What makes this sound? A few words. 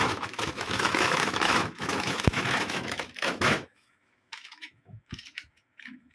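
plastic bag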